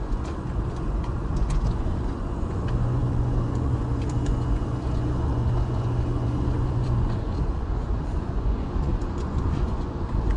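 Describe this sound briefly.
Car interior noise while driving at road speed: steady road and engine rumble through the cabin.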